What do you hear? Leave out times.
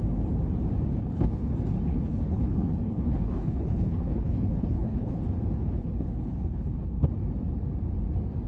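Loud steady rumble inside the cabin of an Airbus A320 as it rolls along the runway after landing.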